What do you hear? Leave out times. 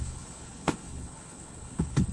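Gusts of wind rumbling on the microphone, with scattered light knocks and clicks.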